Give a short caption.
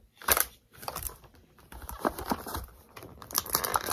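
Clear plastic toy packaging being handled and pulled open.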